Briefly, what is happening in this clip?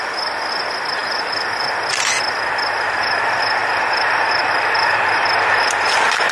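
Conrail diesel freight train with hopper cars approaching, its engine and wheel noise slowly growing louder.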